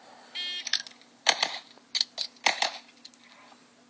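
A shot-timer beep, then a Beretta 92X open-division race pistol firing a pair of quick shots, a pause of about a second for a reload, and a second pair: a two-reload-two drill.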